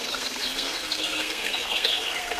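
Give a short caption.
Steady running, splashing water of a waterfall, with birds chirping and calling over it in short high bursts. A few low, rising calls come and go beneath the chirps.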